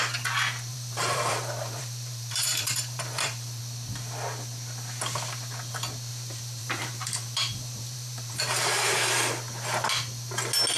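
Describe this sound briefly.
Hard plastic and metal parts of a motorized curtain track clicking and knocking as it is taken apart by hand with a screwdriver, with small metal brackets set down on a wooden table. Scattered single clicks.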